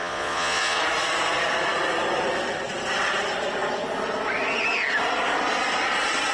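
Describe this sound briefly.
Radio-controlled Eurofighter-style model jet flying past, its engine a steady rushing whine that swells and fades and shifts in pitch as it passes.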